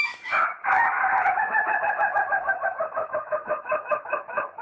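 Rooster crowing: a short call, then one long drawn-out crow that quavers rapidly for about four seconds.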